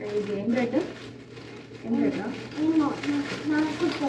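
Speech: short spoken phrases with a pause of about a second in the middle.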